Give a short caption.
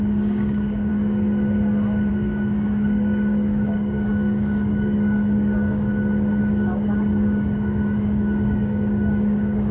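Steady cabin drone of a Boeing 737 MAX 8 taxiing, its CFM LEAP-1B engines at taxi power, heard from inside the cabin: a constant deep hum with fainter steady tones above it and an even rush of noise.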